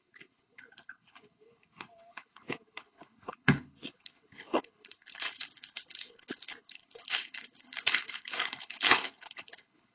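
Foil trading-card pack being torn open and crinkled, the wrapper rustling as the cards are pulled out. Before that, light clicks of cards being handled and one sharp knock about three and a half seconds in.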